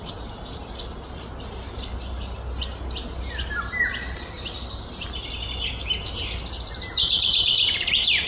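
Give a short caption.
Birds singing and chirping.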